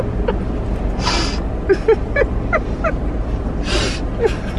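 Two women laughing in short, quick bursts of breathy notes, with two loud gasping breaths, one about a second in and one near the end, over a low steady hum.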